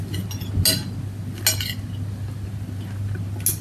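Metal cutlery clinking against a plate, three sharp clinks and a few lighter taps, over a steady low hum.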